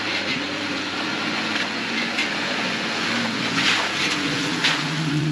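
Jeep Wrangler driving slowly past on a rocky dirt trail. The engine runs at low revs, its pitch drifting up and down, with a few sharp clicks from the tyres over loose rock. It is loudest near the end as it comes close.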